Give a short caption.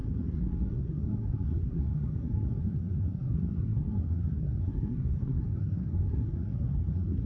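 Boeing 787-9 cabin noise heard from a window seat over the wing on approach with flaps extended: a steady low rumble of engine and airflow noise, with a faint steady whine above it.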